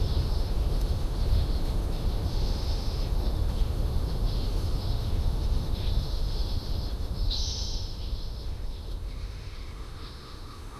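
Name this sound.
surf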